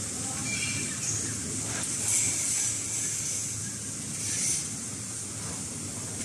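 Toilet roll and kitchen towel film bundling and wrapping machine running, a steady mechanical noise broken by short hisses roughly every two seconds.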